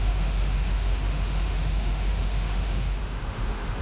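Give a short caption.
Steady low rumble of wind buffeting the microphone on the open deck of a large ferry under way, with the ship's running noise underneath.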